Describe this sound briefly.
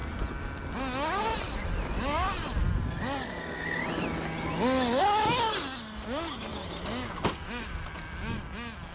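Electric motors of large radio-controlled off-road cars whining up and down in pitch as the throttle is blipped and released. Several cars overlap, over a steady crunch of tyres on gravel and the odd knock of a landing.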